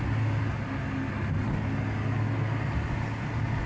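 Steady low drone of a car's engine and tyres on the road, heard inside the cabin through a dashcam microphone, with one short thump about one and a half seconds in.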